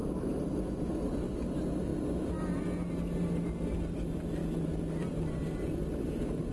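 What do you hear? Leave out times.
Steady rumble of a jet airliner taxiing, heard inside the passenger cabin.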